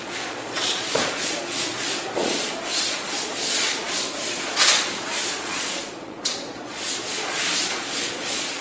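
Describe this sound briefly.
Board duster rubbed quickly back and forth over a green chalkboard, wiping off chalk writing: a dry scrubbing hiss in rapid repeated strokes.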